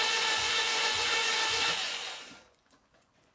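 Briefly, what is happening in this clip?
Subaru EJ20 boxer engine being cranked over on its starter motor during a compression test.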